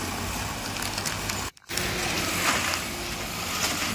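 Diesel tractor engines running as tractors tow a fully loaded trolley on tow chains, with a low steady rumble under a noisy wind-like haze. The sound cuts out for a moment about halfway through.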